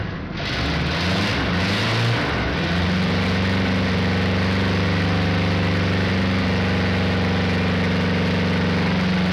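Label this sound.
car engine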